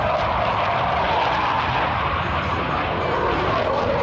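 Loud, steady jet roar of two F/A-18 Hornet fighters flying past.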